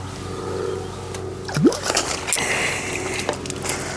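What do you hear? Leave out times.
A small F1 carp hooked on a pole rig, splashing at the surface as it is played and brought to a landing net.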